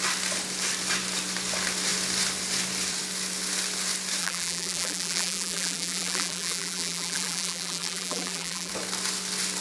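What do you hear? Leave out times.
Ground beef, scrambled egg and oat bran sizzling steadily in a nonstick frying pan as the oat bran toasts, stirred now and then with a silicone spatula. A steady low hum runs underneath.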